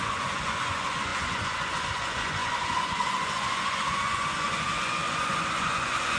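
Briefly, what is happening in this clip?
Tractor engine running with a rear-mounted rotary disc mower spinning: a steady mechanical whine that drifts slowly up and down in pitch.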